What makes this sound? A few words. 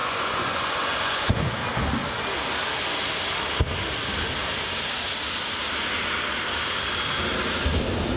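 engine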